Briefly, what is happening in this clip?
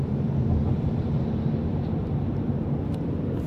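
Engine and road rumble heard inside a moving taxi's cabin.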